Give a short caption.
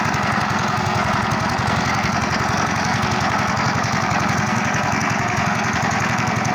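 LD 25 hp single-cylinder diesel engine running steadily with a fast, even knocking beat while it belt-drives a water pump.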